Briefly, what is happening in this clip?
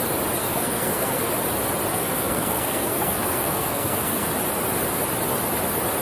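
Steady rushing of a small waterfall spilling over rocks into a forest pool, an even, unbroken wash of water sound.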